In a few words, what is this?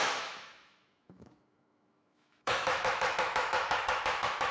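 knife chopping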